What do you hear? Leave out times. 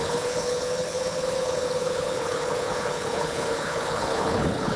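Six-motor hexacopter's brushless motors (Multistar Elite 2204/2300KV) and Gemfan three-blade props whining steadily, heard from the onboard camera over rushing air.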